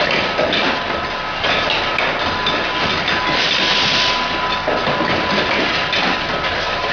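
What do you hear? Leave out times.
Automatic insulin syringe assembly machine running: a continuous rapid clatter of clicks and knocks from its moving parts.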